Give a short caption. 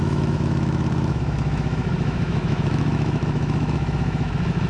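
Sportbike engine running steadily at low revs while the bike rolls slowly through the pits, heard from the bike's onboard camera.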